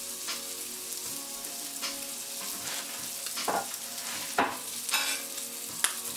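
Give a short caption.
Three pieces of bacon sizzling in a hot nonstick frying pan on medium heat.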